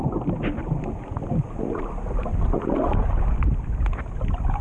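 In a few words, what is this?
water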